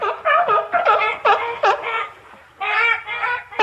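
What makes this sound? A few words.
sea lion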